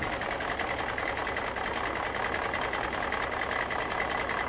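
A motor running steadily, with a fast, even rattle.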